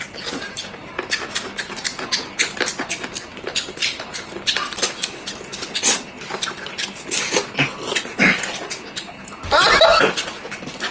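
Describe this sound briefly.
Two people eating noodles.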